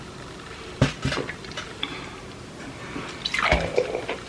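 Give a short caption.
Diet Coke being drunk straight from a plastic soda bottle: the liquid glugs and gurgles in the bottle, with a few sharp clicks of the plastic.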